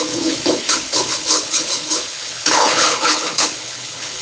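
Metal spatula scraping and stirring chicken karahi in a metal karahi while the curry sizzles, during bhunai, the frying down until the oil separates. The stirring strokes stop about three and a half seconds in, leaving a steady sizzle.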